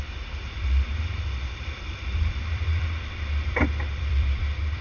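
Low, uneven rumble of wind buffeting an action camera's microphone, with a brief faint squeak about four seconds in.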